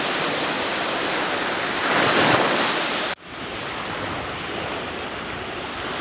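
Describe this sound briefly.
Small Black Sea waves breaking and washing up a sandy beach.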